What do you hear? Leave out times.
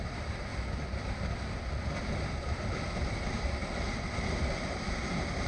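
Adventure motorcycle cruising at a steady pace, engine running evenly under a continuous rush of wind over the onboard camera.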